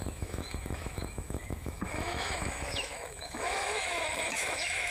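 Electric RC rock crawler working over boulders: rapid clicking from the drivetrain and tyres as it creeps along, then from about three and a half seconds a wavering motor whine that rises and falls with the throttle.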